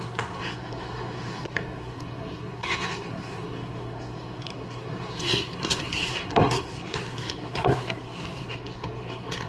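Tableware sounds during a meal: utensils clicking and scraping against dishes, with two sharp, louder knocks about six seconds in and again just over a second later.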